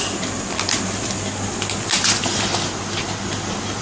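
Light taps and clicks of picture books and a cardboard box being handled, with a few sharp clicks about one and two seconds in.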